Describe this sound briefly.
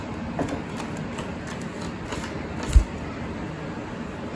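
Light, irregular taps and clicks of a Java sparrow's beak and feet on a wooden table and a paper origami crane, over a steady faint hiss.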